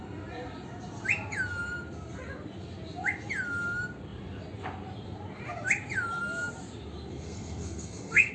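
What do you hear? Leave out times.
Alexandrine parakeet calling: two quick bursts of sharp, harsh calls.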